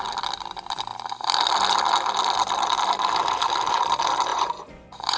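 Slurping through a drinking straw, a noisy sucking of liquid and air. It grows stronger after about a second and a half, breaks off for a moment near the end, then starts again.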